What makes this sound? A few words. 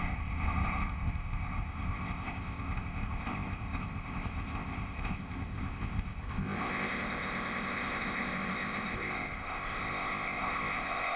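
dragster engine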